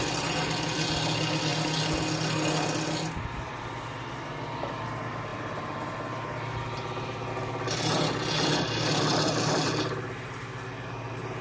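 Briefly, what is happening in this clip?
Wood lathe running steadily while a hand-held chisel cuts the spinning wooden spindle, a scraping hiss over the hum of the lathe.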